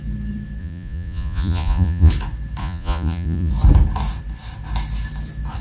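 Crackling and rustling of moss being pressed and worked by hand onto a bark orchid mount, with two louder knocks in the middle.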